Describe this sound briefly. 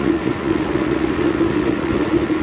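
Small waste-oil stove made from a fire extinguisher burning under forced air from a blower pipe: a steady rushing roar with a strong, even drone.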